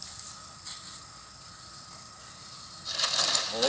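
Near quiet for about three seconds, then a steady whir comes in sharply and keeps building: the small brushless electric motor and propeller of a foam RC trainer plane as it rolls along the asphalt runway. A man calls out just before the end.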